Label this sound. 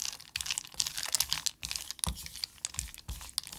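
spatula stirring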